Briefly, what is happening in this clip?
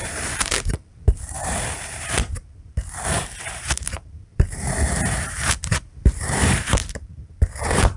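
A metal knife slicing through packed kinetic sand.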